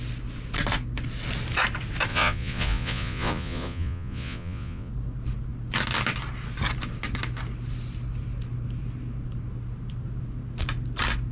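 Two coiled plastic stim springs being stretched, twisted and rubbed together by fingers: irregular crackling clicks and rustles as the coils slip and snap against each other and the wooden tabletop, with a cluster of louder clicks about five and a half seconds in. A steady low hum runs underneath.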